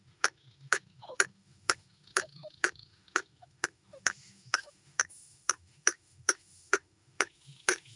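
Francolin giving a run of sharp clicking notes, about two a second, that speeds into a quick rattle near the end.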